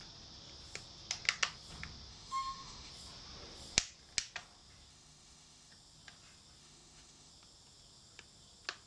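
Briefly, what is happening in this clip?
Small plastic clicks and knocks from fingers handling and working at the edges of a ZTE MF910 pocket Wi-Fi modem's plastic casing.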